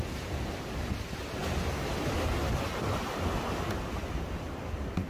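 Wind buffeting the microphone outdoors by the water, a steady rumbling rush that swells in the middle, with a single sharp click near the end.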